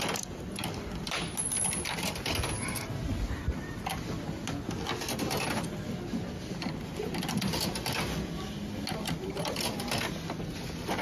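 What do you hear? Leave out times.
100-yen coins dropped one by one into a gashapon capsule machine's coin slot, each a sharp click.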